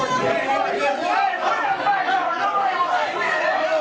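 Several people's voices talking and shouting over one another at ringside, with no single voice standing out.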